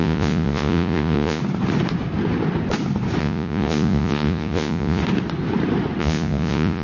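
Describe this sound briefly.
Aerial fireworks display.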